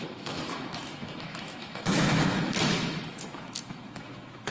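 Volleyball being struck in a passing drill: several sharp slaps of hands and forearms on the ball, the loudest about two seconds in and again near the end, each echoing in the gymnasium.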